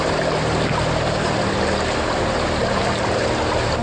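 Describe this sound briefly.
Mountain creek rushing over rocks, a steady wash of water noise.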